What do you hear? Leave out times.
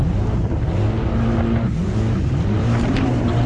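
Jet ski engine running at speed, its pitch rising and falling as the throttle changes through turns, with wind buffeting the microphone and water rushing past the hull.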